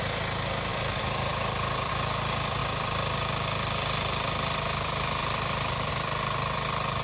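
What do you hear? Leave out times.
Small walk-behind rice combine harvester running steadily as it works through the rice, its engine note carrying a steady higher whine.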